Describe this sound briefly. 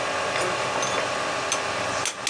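Blacksmith's workshop sounds: a steady machine hum under scattered clinks of metal tools being handled.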